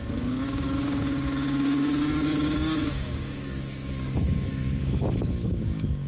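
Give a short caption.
Dirt bike engine revving and running as it rides around the course.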